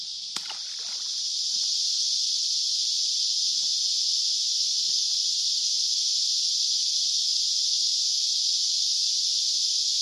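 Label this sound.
insects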